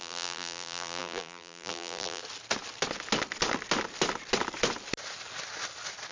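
Soft rustling of leaves and plastic-gloved hands handling trays of sticky rice. About one and a half seconds in, an even run of about a dozen sharp clicks or taps follows, roughly three a second.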